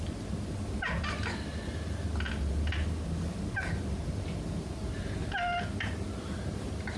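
Maine Coon cat giving about six short, soft chirping meows, a second or so apart; this is the chirp cats make while watching birds.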